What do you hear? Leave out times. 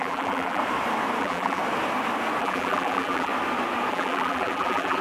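Sapporo Municipal Subway Namboku Line 5000 series rubber-tyred train running between stations, heard from inside the car.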